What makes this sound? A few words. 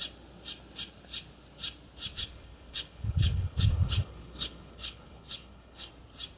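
bird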